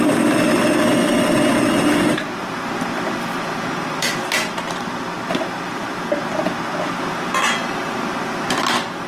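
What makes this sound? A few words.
food processor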